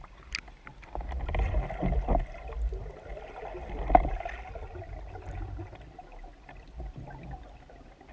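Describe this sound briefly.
Underwater sound picked up by a speargun-mounted camera as a freediver dives.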